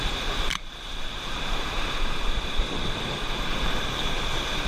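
Rushing river water and splashing around an inflatable raft running rapids, an uneven, fluctuating rush. A single sharp click sounds less than half a second in.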